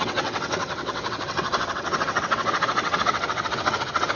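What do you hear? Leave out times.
Allis-Chalmers WC tractor towed in gear, its unfired four-cylinder engine and driveline turned over by the wheels with a fast, even mechanical clatter.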